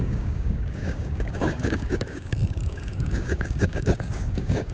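Wind on the microphone and water slapping against a small aluminium boat's hull, with scattered knocks and clicks throughout.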